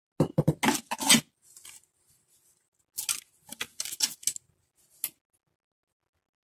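A scattering of small dry clicks and taps: one single click, then a quick cluster of them, a pause, and a second cluster, with silence between.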